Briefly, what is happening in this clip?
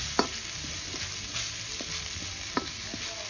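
Minced pork sizzling in a metal wok while a wooden spatula stirs and scrapes it, with a few sharp clicks of the spatula against the pan.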